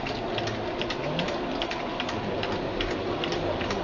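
H0 scale model freight wagons rolling slowly through a curve, their metal wheels clicking irregularly over the rail joints, several clicks a second, over a steady low running noise.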